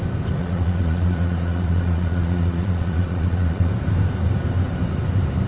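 Steady low rumble of Airbus A320 flight-deck engine and airflow noise during an autopilot approach, with the engines at approach thrust. A faint steady high tone sits above it.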